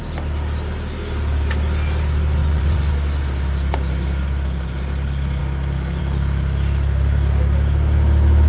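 A steady low rumble that grows louder near the end, with a few faint clicks.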